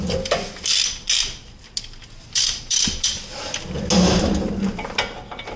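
A ratchet and socket clinking as they are handled and set onto the brake caliper's bolts: a handful of separate short metal clinks, the loudest about four seconds in.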